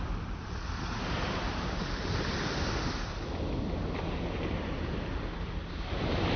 Scheveningen Beach (after dark) - Nocturnal beach
The waves breaking, probably one of the most recorded sounds. But I never actually made a proper recording of it. I accidentally drove past the beach when I realized there were no people and there was no wind. A good opportunity to make a recording. Recorded around 21:30hrs on March 5th, 2014.
Recorded with a Zoom H2 with additional Sound Professionals SP-TFB-2 binaural microphones.